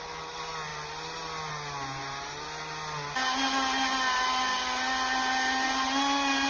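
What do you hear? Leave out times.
Handheld rotary tool spinning a small brush against metal parts, a steady whine that wavers slightly under load.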